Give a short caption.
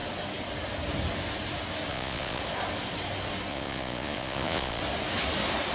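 Steady machinery rumble and rushing sea noise on a fishing vessel's working deck, with a few sharp metal knocks and clanks.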